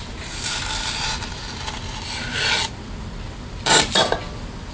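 Cotton-gloved hands rubbing and rustling as they handle a small item, then two sharp taps close together about four seconds in, as something is set down on the table.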